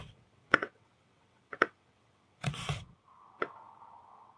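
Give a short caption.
Metal tweezers and a soldering iron tip clicking and tapping against a small circuit board and the work surface while tiny surface-mount parts are set and soldered.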